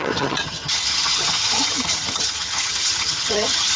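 Diced beef dropped into a hot nonstick frying pan, a few pieces clattering onto the pan in the first second, then sizzling steadily from about a second in as it is stirred with a spatula.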